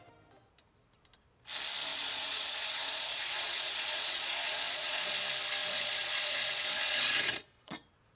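Ratchet wrench with a 10 mm socket worked fast while tightening the intake mount bolts: a loud, dense, continuous clicking rattle that starts abruptly about one and a half seconds in and stops sharply about six seconds later, followed by a single click.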